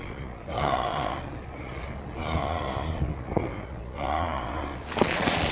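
A man breathing heavily as he walks, three breaths about a second and a half to two seconds apart. A louder rustling noise starts near the end.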